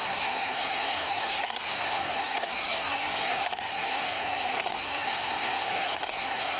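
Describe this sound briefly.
Steady static-like hiss with a faint crackle, unchanging throughout.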